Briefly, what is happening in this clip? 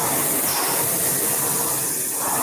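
Concept2 indoor rower's air-resistance fan flywheel whooshing.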